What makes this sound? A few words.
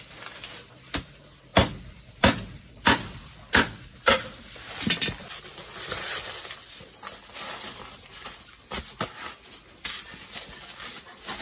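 knocking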